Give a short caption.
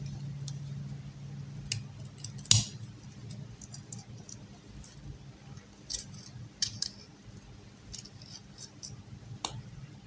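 Small clicks, snips and scratching of the plastic label being cut and peeled off an AA pencil battery.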